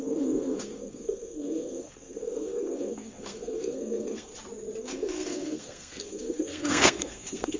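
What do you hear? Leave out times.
Domestic pigeons cooing continuously, several birds overlapping in a steady low warbling.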